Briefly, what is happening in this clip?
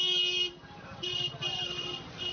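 Vehicle horns honking in street traffic.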